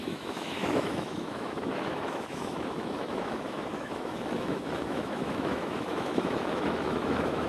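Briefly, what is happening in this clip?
Wind buffeting the microphone of a moving bicycle, with traffic noise.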